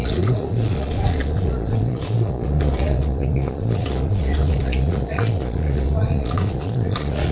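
Close-up chewing and biting on fried chicken: wet mouth sounds with many small irregular clicks and crunches. A steady low hum pulses about two to three times a second underneath.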